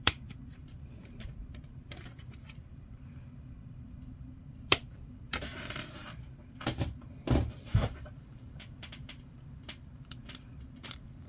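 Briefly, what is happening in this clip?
Plastic model-kit part being cut free of its sprue.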